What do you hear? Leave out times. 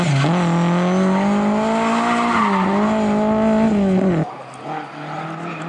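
Rally car engine revving hard, its pitch climbing and dropping again and again through gear changes and lifts, with tyres squealing as the car slides.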